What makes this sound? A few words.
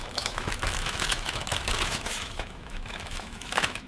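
plastic bag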